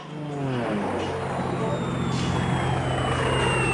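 A handheld power saw running: its motor note drops in pitch in the first second, then holds a steady hum that slowly grows louder, with a thin high whine that gradually falls in pitch.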